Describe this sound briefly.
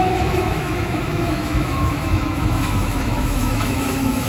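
Inside an electric commuter train car: steady running rumble with a whine from the traction motors that slowly falls in pitch as the train brakes into a station.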